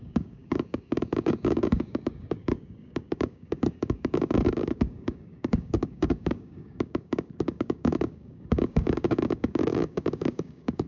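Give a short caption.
Consumer fireworks going off in a dense, continuous barrage of aerial bursts: rapid, overlapping bangs, with a short falling whistle late on.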